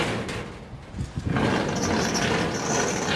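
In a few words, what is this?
sliding door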